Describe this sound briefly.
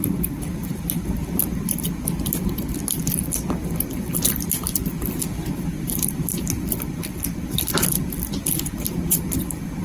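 Spatula pressing and stirring softened butter in a glass mixing bowl: faint, with many small sharp ticks and clicks against the glass over a low steady hum.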